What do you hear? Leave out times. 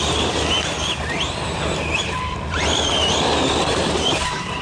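Losi Lasernut RC truck's brushless electric motor whining, its pitch rising again and again as the throttle is punched and let off. Two bursts of rushing noise are mixed in.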